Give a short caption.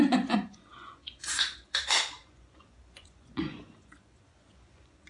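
A Coca-Cola aluminium can being opened.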